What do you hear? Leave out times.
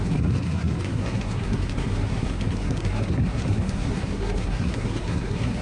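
Car heard from inside the cabin while driving on a rain-soaked road: a steady low rumble of engine and tyres on wet pavement, with a few soft thumps.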